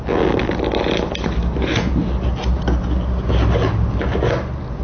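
Cardboard camera box being opened by hand: the tuck flap and its tab rubbing and scraping out of the slot, with small clicks and rustles of the card.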